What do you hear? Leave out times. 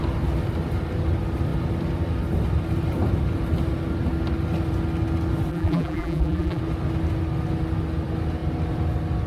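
Interior of a JR 115-series electric train running at speed: a steady rumble of wheels on rail and running gear.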